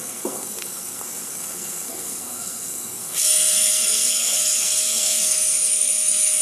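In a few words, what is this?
power drill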